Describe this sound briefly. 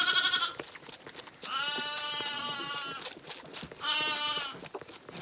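Zwartbles lamb bleating.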